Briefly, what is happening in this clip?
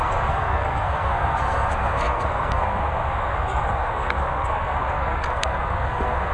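Steady outdoor background noise, a low rumble under a broad hiss, with a few faint clicks.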